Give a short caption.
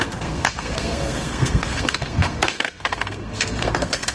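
Stunt scooter and skateboard wheels rolling on concrete, with many sharp clacks and bangs as decks and wheels hit the ground and the obstacles.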